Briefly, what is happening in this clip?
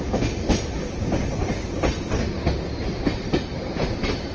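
Passenger train's wheels rumbling and clattering over rail joints and points as the train runs out through the station yard, heard from on board.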